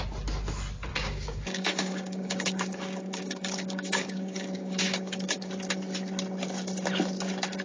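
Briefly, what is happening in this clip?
Coax cable being wound by hand around a plastic bottle to form a coil.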